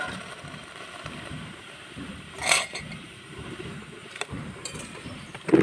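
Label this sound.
pouring liquid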